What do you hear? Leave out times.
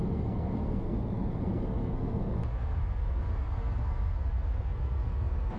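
1999 Ford Ranger pickup driving on the highway: steady engine and road noise. The noise shifts abruptly in level and tone several times as separate driving shots are cut together.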